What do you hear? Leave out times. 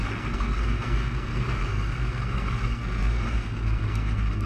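Car driving at a steady cruising speed, heard from a camera on the outside of the car: a heavy wind rumble on the microphone and road noise.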